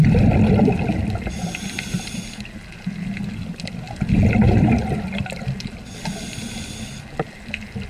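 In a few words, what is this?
breathing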